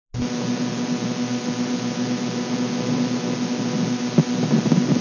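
Steady hiss with a low electrical hum from an old recording's background, cutting in abruptly just after the start, with a faint click about four seconds in.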